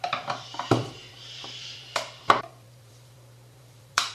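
Scattered sharp clicks and knocks of the Aneng AN888S bench multimeter's plastic case and screws being handled as its speaker section is unscrewed and taken apart. There is a short scraping hiss a second or so in, and the loudest click comes about two and a half seconds in, over a low steady hum.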